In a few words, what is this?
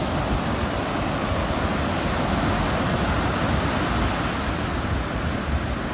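ocean waves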